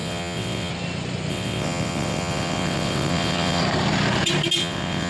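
Light truck's engine running as it drives slowly up close, growing steadily louder, with a couple of short sharp knocks about four seconds in.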